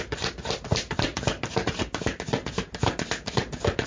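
A deck of tarot cards being shuffled by hand: a steady run of quick card slaps and riffles, about four a second.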